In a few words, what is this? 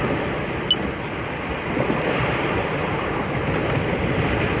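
surf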